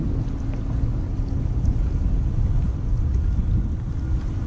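Wind buffeting the microphone: a steady, loud low rumble, with a faint steady hum underneath.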